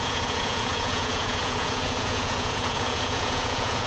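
Freightliner Cascadia semi truck's diesel engine running steadily at low speed as the tractor-trailer pulls slowly forward.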